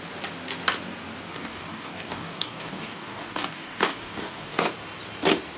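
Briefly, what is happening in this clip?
Plastic wrapping and packing tape crinkling and rustling as a taped parcel is cut open and pulled apart by gloved hands.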